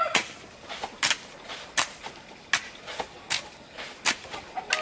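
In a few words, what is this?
chicken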